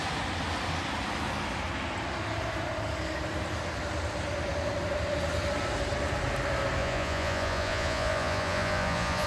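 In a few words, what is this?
road traffic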